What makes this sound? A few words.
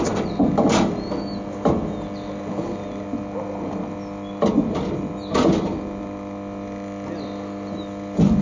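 combine harvester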